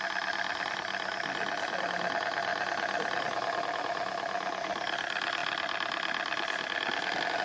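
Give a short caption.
Small TVR-1A model steam engine running steadily on steam, with a rapid even beat, over a continuous hiss of steam from the boiler's safety valve blowing off at about 35 psi.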